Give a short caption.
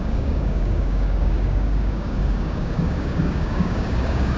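Steady city street traffic: vehicles driving past in a continuous low rumble.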